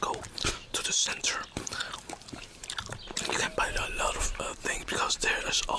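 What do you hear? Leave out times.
Close-miked bubblegum chewing: a dense run of wet mouth clicks and smacks, layered with soft whispering.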